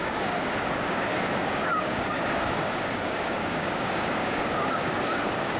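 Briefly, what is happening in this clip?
Sea surf breaking and washing up a flat sandy beach, a steady, even rushing of waves.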